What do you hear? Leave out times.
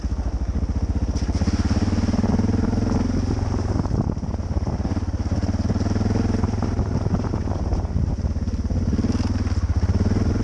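Single-cylinder Suzuki dual-sport motorcycle engine running along a rough dirt trail, its revs rising and falling with the throttle over a constant low rumble.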